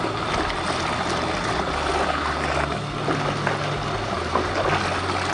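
Soapy bathwater sloshing and squishing as hands knead and press soaked motorcycle textile gear down into the tub, with a faint low hum underneath.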